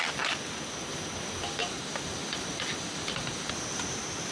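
Food preparation by hand: a short crinkly rustle in the first half second, then scattered light clicks and taps of a knife and utensils on a plate and a metal tray. A faint steady high-pitched tone runs underneath.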